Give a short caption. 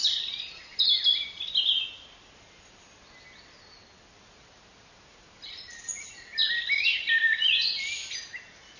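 Songbirds singing.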